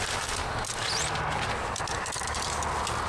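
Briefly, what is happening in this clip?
Nylon tent fabric rustling and crinkling as a small one-person bivy tent is unrolled and handled.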